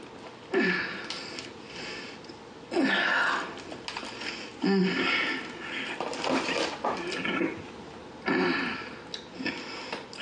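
Close-miked eating sounds: a person chewing bread with heavy, wheezy breathing through the nose and a few short throaty 'mm' noises, while pulling a crusty bread roll apart by hand.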